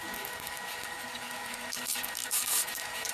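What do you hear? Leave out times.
Scalpel blade scraping excess PLA plastic off the edge of a 3D-printed part.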